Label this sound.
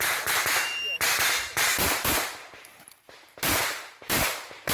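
pistol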